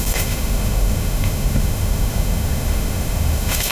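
A few soft clicks and taps of a tarot deck being handled and shuffled by hand, over a steady low room hum.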